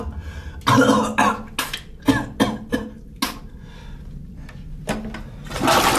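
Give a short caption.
A few sharp knocks and clicks.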